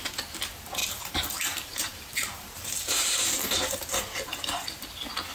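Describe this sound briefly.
Close-miked eating: biting into and chewing a braised chicken drumstick.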